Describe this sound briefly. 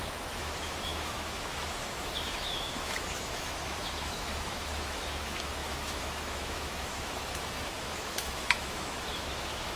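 Outdoor woodland background.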